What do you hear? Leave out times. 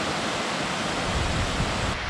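Shirahige Falls, many thin streams pouring down a cliff into the river, giving a steady rushing hiss of falling water. Gusts of wind rumble on the microphone now and then.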